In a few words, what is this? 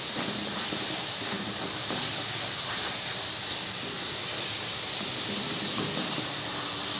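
frying sauce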